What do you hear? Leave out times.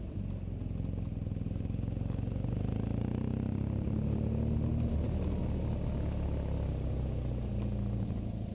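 BMW R1200GS flat-twin boxer engine running under way, its pitch rising and falling several times as the bike speeds up and slows through the hairpin bends. Under it, a steady rush of wind and tyre noise on cobblestones.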